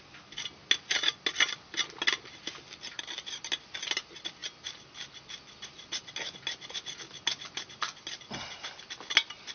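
Steel pointing trowel scraping and tapping mortar into the joints around a freshly set stone block: an uneven run of short scrapes and clicks, metal on mortar and stone.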